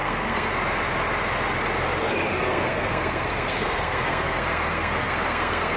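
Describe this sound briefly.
Steady machinery noise in a large factory hall: an even rush with a constant low hum.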